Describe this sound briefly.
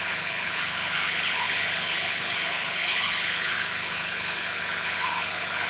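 An engine running steadily with a constant low hum under a hiss.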